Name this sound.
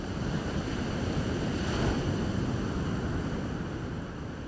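ocean waves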